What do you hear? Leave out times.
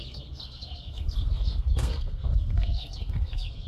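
Many small birds chirping continuously over a low, uneven rumble, with scattered clicks and knocks.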